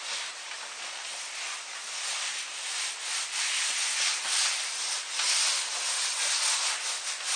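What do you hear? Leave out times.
A long PVC skirt rubbing and rustling against itself as the wearer walks and turns, swelling and fading with her movement, with a few short knocks.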